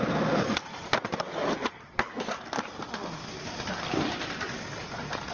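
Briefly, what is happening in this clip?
Skateboard wheels rolling on concrete.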